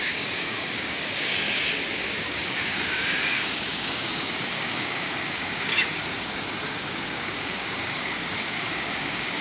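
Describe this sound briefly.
Düden waterfall's cascades pouring into the pool below: a loud, steady rush of falling water.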